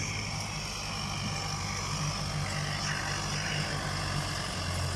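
Massey Ferguson tractor engine running steadily at a low, even speed, getting a little louder near the end.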